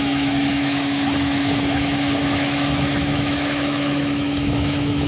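Motorboat running at speed: a steady engine drone over the rushing of its churning wake.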